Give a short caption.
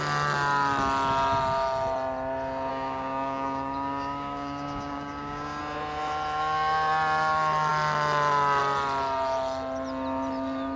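Single-cylinder two-stroke petrol engine (CRRC Pro GF26i) of a quarter-scale Yak 54 model aerobatic plane, running in flight. Its buzzing note shifts up and down with throttle and manoeuvres.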